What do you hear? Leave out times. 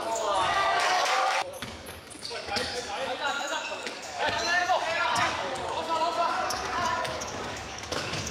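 Basketball game in a large indoor hall: a basketball bouncing on the wooden court amid players' shouting voices, which echo in the hall.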